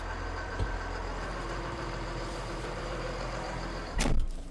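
New Holland T7.315's six-cylinder diesel engine idling steadily just after being started, heard from inside the cab. A short, loud thump near the end.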